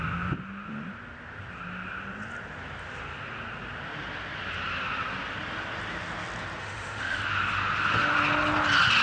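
Drift car sliding with its tyres squealing and its engine revving up and down through the slide. The tyre squeal grows louder about seven and a half seconds in.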